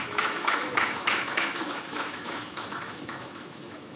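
Thin applause from the audience, a quick run of claps that grows fainter and dies away about three seconds in.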